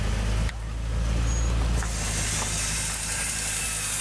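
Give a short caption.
Jeep Wrangler engine running steadily while its front electric winch hauls it up a rock ledge.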